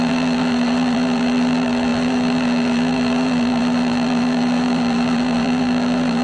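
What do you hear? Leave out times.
Small propeller aircraft's piston engine and propeller droning in flight, holding one constant pitch at steady power.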